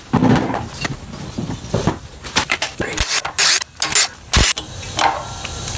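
A cordless impact driver is run in short spurts to back out 10 mm bolts from a mini bike's clutch mounting plate. Irregular metal clicks and clinks from the bolts and tool are mixed in, the sharpest about three and a half to four and a half seconds in.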